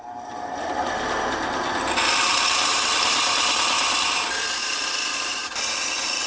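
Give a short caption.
Bandsaw cutting through a small workpiece.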